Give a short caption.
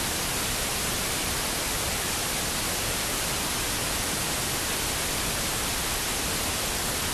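Steady, even hiss like static that never changes, with no other sound standing out above it.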